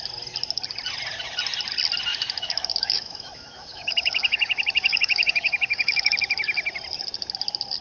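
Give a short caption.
South African bushveld ambience: insects trill steadily while birds call on and off.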